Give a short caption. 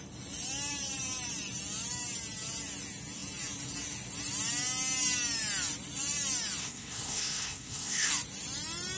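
Small Hyper Dash motor in a break-in driver spinning a Mini 4WD propeller-shaft gear while a file is pressed against it, trimming the gear down. The motor's whine swells and sags over and over under a rasping grind, with a couple of brief drop-outs.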